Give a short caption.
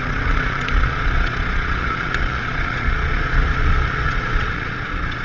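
Dirt bike engine running steadily as the bike rides along a sandy trail, heard from a helmet-mounted camera with wind buffeting the microphone. A few sharp knocks cut through.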